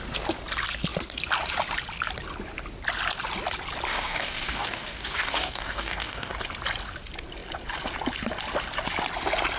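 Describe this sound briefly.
Rhodesian ridgebacks wading and splashing through shallow pond water.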